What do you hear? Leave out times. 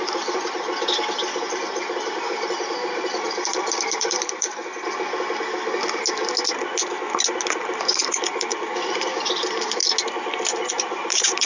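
Hands handling a dry, hard papier-mâché shell.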